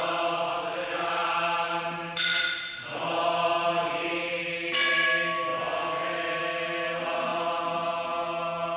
Japonia, Tōkyō-to, Taitō-ku, Nishiasakusa, 本堂浄土真宗東本願寺派東本願寺 - chanting
Buddhist monks doing their chants in a temple. (roland r-07)
26 September 2018, 13:10